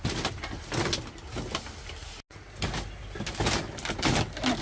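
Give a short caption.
Scattered creaks, taps and knocks of a bamboo slat floor as a person moves about barefoot and handles things, with a bird calling in the background.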